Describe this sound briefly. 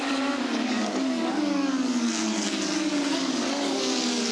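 Historic open-wheel racing cars passing through a corner in a pack, their engines revving and changing gear, so that many overlapping engine notes climb and drop.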